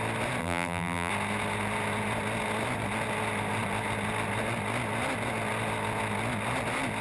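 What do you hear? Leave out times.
Sport ATV engine heard from on board while riding, pulling at a steady pace.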